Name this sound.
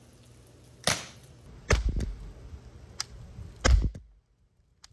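air gun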